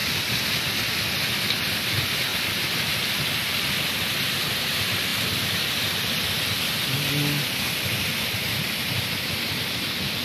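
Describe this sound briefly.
Small mountain waterfall rushing and splashing onto rocks.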